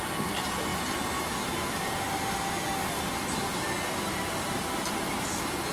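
Steady cabin noise inside a Boeing 767-300ER taxiing, its engines running at low power, with a faint steady whine over the even rush.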